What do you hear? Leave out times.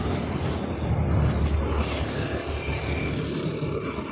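Steady traffic noise: a continuous hum of vehicles with a low rumble.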